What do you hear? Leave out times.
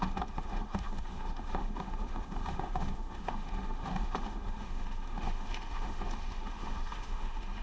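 Steady noise of travel over a stony gravel track.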